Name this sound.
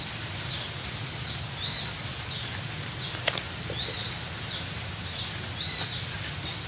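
bird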